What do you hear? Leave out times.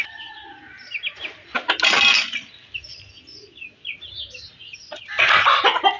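Aseel chickens clucking over a constant high, rapid chirping chatter, broken by a few short loud rustling bursts.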